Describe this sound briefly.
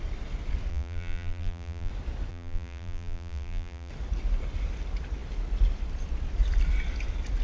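Low rumble of wind buffeting the camera microphone, with lake water lapping against the rocky shore and occasional light scrapes and knocks on rock as the climber moves.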